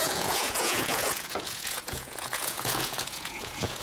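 Plastic film wrapping on a cardboard box being slit with a utility knife and peeled off, with a dense run of crinkling and crackling that starts suddenly.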